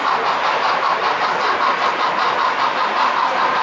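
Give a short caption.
Model train running on layout track: a steady mechanical whir with a fast, even clatter, holding level throughout.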